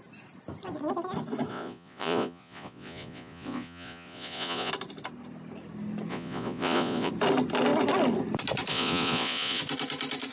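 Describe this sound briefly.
Hand assembly of a wooden crank and pedal arm: scattered knocks of wood and metal parts.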